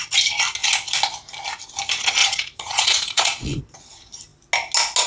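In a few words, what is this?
kitchen utensils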